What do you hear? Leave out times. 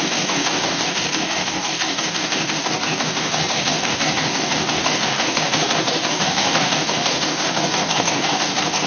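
Meixin 2-axis broom tufting machine running, its tufting head punching tufts of green plastic bristle into a broom block in a rapid, steady clatter.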